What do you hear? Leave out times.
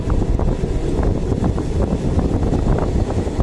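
Indian Railways express train in motion: a steady loud rumble of the moving train with scattered clicks and rattles, and wind buffeting the microphone.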